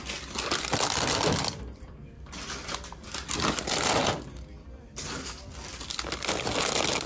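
Crinkling and rustling of plastic snack bags being handled and loaded into a vending machine's spiral coils, in three bursts.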